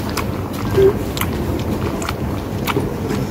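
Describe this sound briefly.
Puppy lapping milk from a plastic cup held for it: faint, irregular wet clicks and smacks of its tongue.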